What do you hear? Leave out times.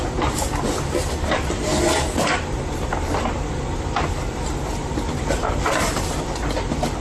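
Kraft-paper shopping bag rustling and crinkling as a hand reaches in and shifts it, in irregular bursts of crackle.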